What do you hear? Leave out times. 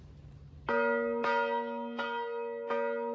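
The 300-kilogram church bell cast by Benjamin Wittwerck in Danzig in 1719, tuned to B, rung with about a dozen strokes at uneven intervals, its deep tone and overtones ringing on between strokes.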